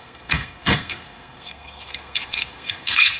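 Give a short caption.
Sako TRG M10 rifle handguard being slid over the barrel and seated onto the receiver.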